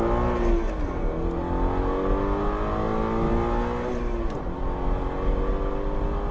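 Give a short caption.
The 2.4-litre boxer four of a 2022 Toyota GR86, heard inside the cabin, accelerating hard through the gears.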